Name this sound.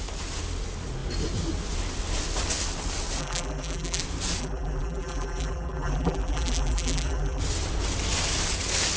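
plastic bag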